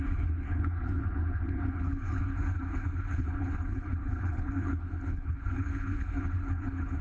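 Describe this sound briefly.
Steady low rumble of wind buffeting and road noise picked up by a bicycle-mounted action camera while riding at speed, with a steady higher hum on top.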